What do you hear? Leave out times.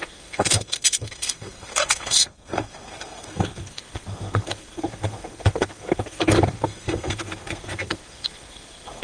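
Metal engine parts and hand tools being handled: scattered clinks and knocks, with two brief spells of rapid metallic jingling.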